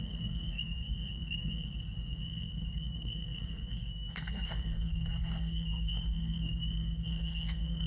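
Night insects, crickets or katydids, trilling on one steady high note, faint and unbroken, with a few faint clicks here and there.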